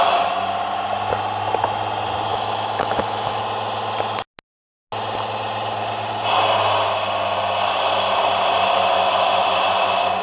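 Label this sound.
lathe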